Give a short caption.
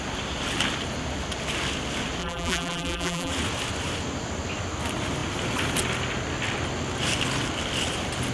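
A steady outdoor rush like wind.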